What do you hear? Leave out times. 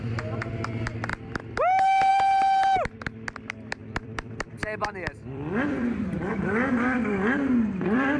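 Sport motorcycle engine revving up and down again and again during stunt riding, its pitch swinging rapidly.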